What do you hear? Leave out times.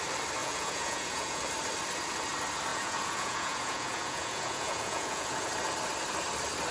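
Homemade band sawmill cutting a large mahogany log into a plank.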